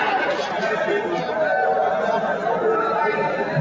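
Many voices chattering and talking over one another, with a louder voice coming in near the end.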